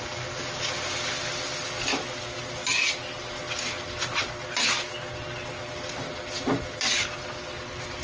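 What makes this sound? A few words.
stir-frying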